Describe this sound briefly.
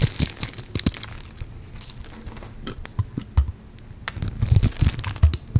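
A flat blade cutting through a grid-scored bar of soap, the small cubes and thin slices snapping off with crisp crackles. The cutting comes in repeated strokes with short pauses between.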